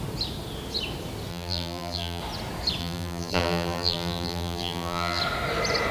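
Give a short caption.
Friesian horse trotting in harness with a four-wheeled driving carriage on arena sand.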